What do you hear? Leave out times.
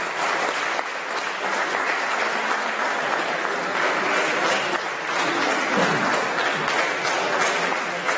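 Concert audience applauding: dense, steady clapping that keeps up throughout.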